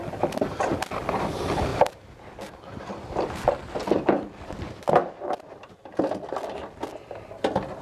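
Hands working parts down inside a boat hull. A dense rustling scrape lasts about two seconds and ends in a sharp knock, followed by scattered light knocks and clicks.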